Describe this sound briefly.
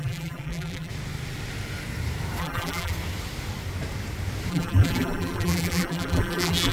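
Road traffic passing on a wet street.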